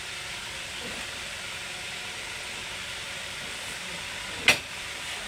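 Steady hiss of workshop background noise, with one sharp knock about four and a half seconds in as the removed suspension parts, an upper control arm and CV drive shaft, are handled.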